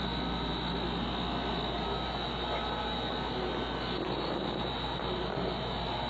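Steady low hum and hiss of room background noise, with a few faint short knocks and rustles about four and five seconds in.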